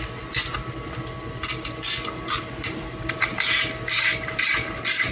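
About a dozen short, faint rasping strokes of hand work on a bolt at an engine's timing cover, coming closer together in the second half.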